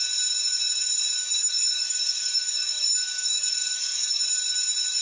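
Electric bell ringing continuously, a steady high-pitched ring that starts abruptly and holds without a break: a school bell signalling that assembly is dispersed.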